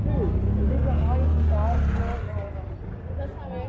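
A motorcycle engine running close by for the first couple of seconds and then fading away, over the chatter of people on the street.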